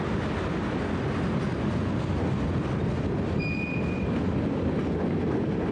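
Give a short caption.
Freight cars of a passing CSX mixed freight train rolling by at close range, a steady noise of steel wheels on rail.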